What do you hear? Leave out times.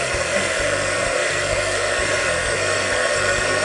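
Small handheld heat gun running steadily, its fan blowing with a thin whine over the whir, as it heats heat-shrink tubing on wires.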